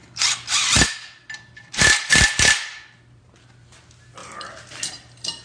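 Cordless impact wrench hammering on a bolt at the flywheel of a Continental flathead four, the flywheel held by a welded flat-bar lock: a longer run about half a second in, then three short bursts around two seconds in. A steady low hum runs underneath.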